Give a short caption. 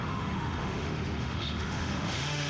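Several off-road trail motorcycle engines running and revving together, their pitch rising and falling.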